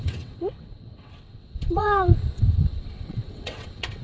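A person's voice: a short rising call about half a second in, then a longer, high-pitched call about two seconds in, over a few low thuds.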